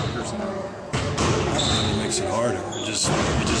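Basketballs bouncing on a gym court: a few irregular sharp thuds, heard among voices.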